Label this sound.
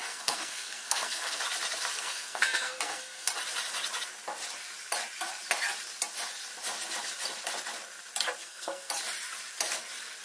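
frying food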